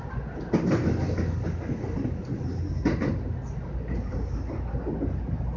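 JR West 225-5100 series electric train running, heard from inside the front car: a steady low rumble with wheels clacking over rail joints and points, two sharp knocks standing out about one and three seconds in.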